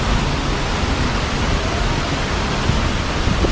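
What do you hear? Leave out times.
Strong wind buffeting the microphone, a steady rushing roar with a rumbling low end.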